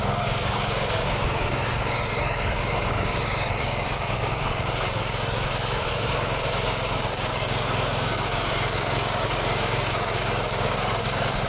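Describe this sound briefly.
Kisankraft KK-IC-212P power weeder's 7 hp four-stroke engine running steadily under load as its rotary tines till dry soil.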